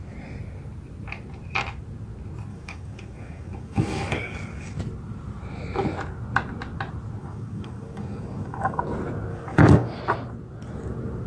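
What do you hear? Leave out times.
Small plastic Lego bricks clicking and clattering as they are handled and pressed together, in scattered bursts of quick clicks.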